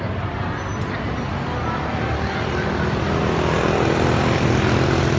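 Street traffic going by: motorbikes, a car and a light truck pass, their engine and tyre noise swelling steadily and loudest near the end.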